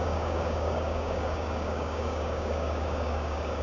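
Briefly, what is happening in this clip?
Triumph Explorer's three-cylinder engine running on the road with wind rushing past.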